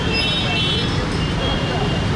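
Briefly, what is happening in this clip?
Steady rumble of a stalled, jammed road full of cars, auto-rickshaws and motorbikes, with short horn honks repeating throughout.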